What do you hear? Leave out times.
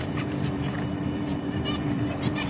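Zebra finches giving short nasal beeping calls, several scattered through, over a steady low hum.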